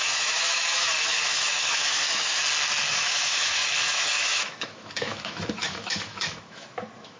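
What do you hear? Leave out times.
Electric hand mixer whipping cream in a plastic measuring jug.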